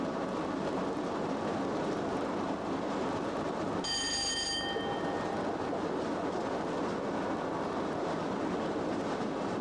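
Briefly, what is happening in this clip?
Steady running noise inside the cab of Class 87 electric locomotive 87033 travelling at speed, mostly wheels on rails.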